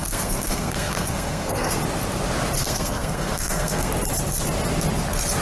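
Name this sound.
biscuit crumbling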